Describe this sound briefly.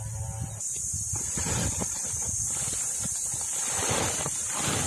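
Mangoes tumbling out of a woven plastic sack onto leaf-littered ground.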